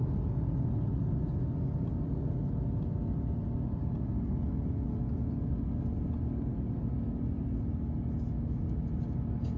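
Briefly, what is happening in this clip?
Jet airliner's wing-mounted turbofan engines at takeoff thrust, heard from inside the cabin as the aircraft lifts off and climbs. The noise is a loud, steady rumble with a couple of steady whining tones over it.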